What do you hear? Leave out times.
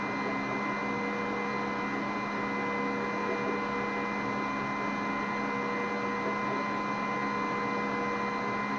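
Glowforge laser cutter running through a cut: a steady hum of its fans, with a tone near 500 Hz that comes and goes as the laser head moves.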